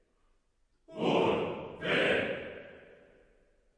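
Tenors and basses of a choir shouting in unison at no set pitch, like battle shouts: two short shouts about a second apart, each dying away in the studio's reverberation.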